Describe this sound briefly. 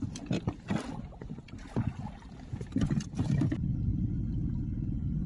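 A hooked fish thrashing and splashing at the water's surface beside an inflatable boat.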